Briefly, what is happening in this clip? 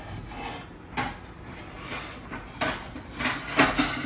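Kitchen handling sounds: a few separate short knocks and clinks of dishes and utensils.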